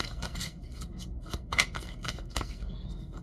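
A deck of oracle cards being shuffled by hand: a run of irregular crisp clicks and snaps as the cards slap together, the loudest a little under two seconds in.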